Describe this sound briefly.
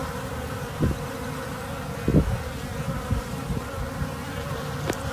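Many honeybees buzzing steadily as a package of bees is shaken into an observation hive. A few brief soft knocks come through the buzz.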